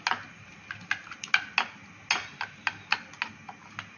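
Metal spoon clicking against a plate while stirring a thick, wet spice paste, with sharp, irregular clicks about four times a second.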